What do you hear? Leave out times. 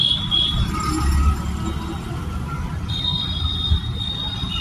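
Street traffic ambience.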